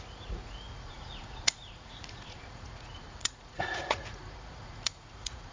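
Bonsai scissors snipping elm twigs and leaves: sharp single snips about a second and a half apart, four in all, the last two close together near the end.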